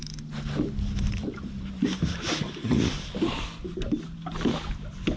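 Small waves slapping irregularly against an aluminum boat hull, a knock every half second or so, over a steady low hum.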